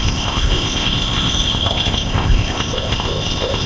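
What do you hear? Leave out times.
Sped-up night audio of wild boars foraging.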